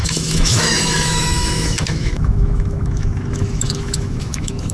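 Buzzbait's metal blade squeaking and clattering for about two seconds as the lure is brought in, ending with a sharp click. Then come scattered small metallic clicks as the lure is handled. It is the buzzbait's sound that the angler does not like and goes on to adjust.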